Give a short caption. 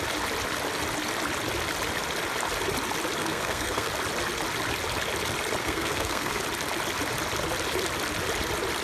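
Small stream of water splashing down over mossy rocks into a foaming pool: a steady, unbroken rush and splash, mostly in the higher register.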